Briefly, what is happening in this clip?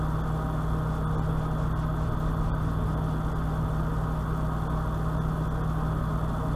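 A steady low hum with a faint high-pitched whine above it, unchanging throughout.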